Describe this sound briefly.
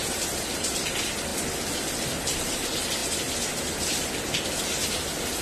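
Steady rain pouring down, a dense even hiss with scattered ticks of drops splashing.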